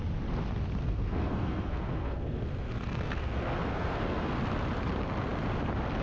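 Wind buffeting the camera microphone during a parachute canopy descent: a loud, steady rush with a heavy low rumble, easing slightly near the end.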